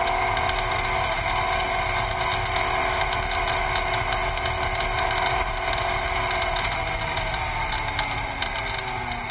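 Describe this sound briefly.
Ferrari 458 Challenge's mid-mounted V8 heard from inside the cockpit under hard driving.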